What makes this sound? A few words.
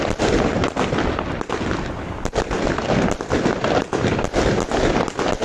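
firework battery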